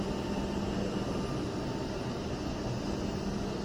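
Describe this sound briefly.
Steady ambience of a large exhibition hall: a constant dense wash of noise with a low hum that swells and fades at times.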